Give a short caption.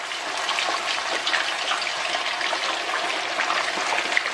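Chicken legs deep-frying in hot vegetable oil in a wok: a steady, dense crackling sizzle as the oil bubbles hard around the freshly added pieces.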